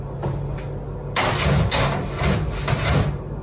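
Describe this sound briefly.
Metal baking tray knocking and scraping against the oven as it is pushed in.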